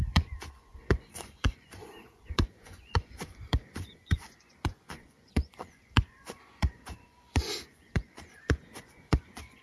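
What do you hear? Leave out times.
Football being kept up off the feet.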